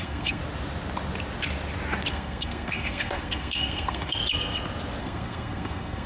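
Tennis rally on a hard court: sharp pops of rackets striking the ball and the ball bouncing, the loudest about three seconds in, with brief high squeaks of tennis shoes on the court in the second half.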